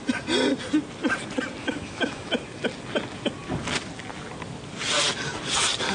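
A quick run of footsteps on a dirt path, about three steps a second for a couple of seconds, followed by a short breathy rustle.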